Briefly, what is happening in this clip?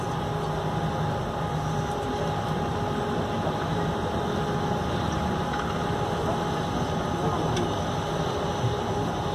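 Canal tour boat's engine running steadily, heard from on board: a low hum with a steady thin tone above it.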